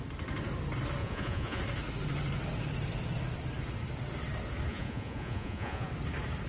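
Road traffic: motor vehicles running past, a steady low rumble with no single event standing out.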